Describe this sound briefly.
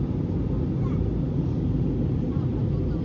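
Steady low roar of an Airbus A320 in flight heard inside the cabin: engine and airflow noise that holds even throughout.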